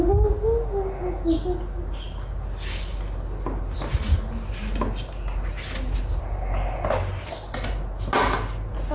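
A child's short laugh, then light clicks and knocks of small plastic toy pieces being picked up and set down on a table, with one louder clack about eight and a half seconds in.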